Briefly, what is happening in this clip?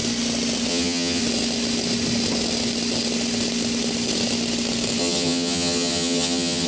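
Sprinkler head hissing as compressed air and a little water mist blow out of the nearly emptied line, with a small electric air compressor running steadily underneath.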